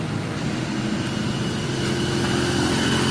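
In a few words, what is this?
engine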